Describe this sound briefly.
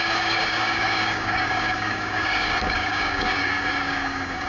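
Motorcycle engine running steadily at road speed, its pitch drifting and shifting a few times as the speed changes.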